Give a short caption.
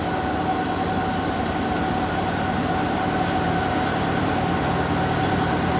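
Class 66 diesel locomotive's two-stroke V12 engine working hard as it hauls a container train, growing steadily louder as it approaches, with a steady whine whose pitch rises slightly.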